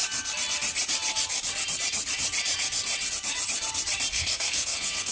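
Hand nail file filing a hardened polygel nail in quick, even back-and-forth strokes, several a second, thinning the nail where it is still too thick. The strokes stop shortly before the end.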